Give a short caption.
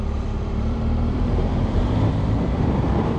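Motorcycle engine running as the bike is ridden through mountain bends, its pitch rising and falling with the throttle, under a steady rush of wind noise.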